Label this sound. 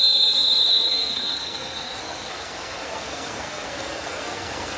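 whistle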